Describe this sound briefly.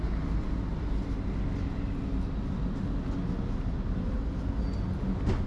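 City street traffic: a steady rumble of cars and buses passing.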